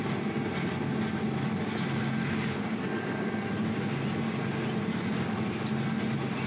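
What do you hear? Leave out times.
John Deere 3520 sugar cane harvester running steadily while harvesting, heard from inside its cab as a constant engine and machinery drone, with scattered faint ticks.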